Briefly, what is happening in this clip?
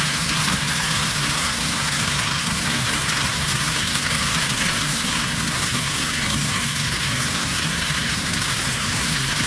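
Massey Ferguson 385 tractor's diesel engine running steadily under load, driving a mounted wheat reaper and threshing chopper, with a dense steady rushing noise from the cutting and threshing machinery.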